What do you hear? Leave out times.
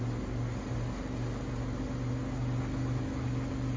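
Wake boat's inboard engine running steadily at towing speed, a constant low drone over the churn of water from its wake.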